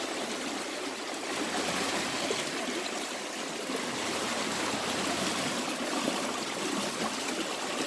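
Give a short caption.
Fast-flowing, muddy river rushing steadily over rocks and branches.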